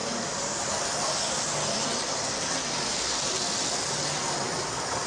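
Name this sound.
model train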